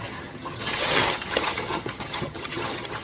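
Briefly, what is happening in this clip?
Crinkling and rustling as cotton rounds are handled and fetched.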